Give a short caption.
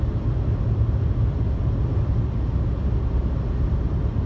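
Car cruising at highway speed, heard from inside the cabin: a steady low rumble of tyre, road and engine noise.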